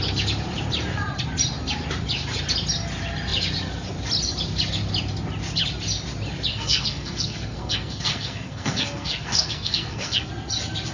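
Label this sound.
birds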